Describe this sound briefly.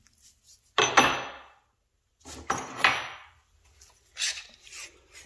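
Intermittent knocks, scrapes and clatter of parts being handled.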